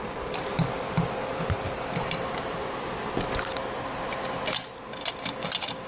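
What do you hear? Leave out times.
Motorcraft 2150 two-barrel carburetor handled and turned over by hand, its metal parts giving sharp clicks and knocks over a steady background hum. The clicks are scattered.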